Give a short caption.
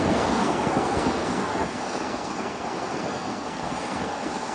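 Metro-North electric multiple-unit train accelerating away.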